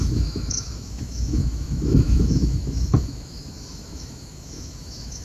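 Crickets chirping steadily in a high pulsing band at night. Low rumbling and two knocks about two and three seconds in, the knocks being the loudest sounds.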